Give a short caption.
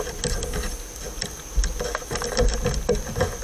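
Raccoons handling a trail camera at close range: irregular clicks, taps and scratches as they paw at it and brush their fur over it.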